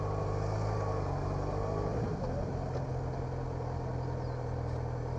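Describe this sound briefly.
Yamaha XJ6's inline-four engine running steadily at low speed.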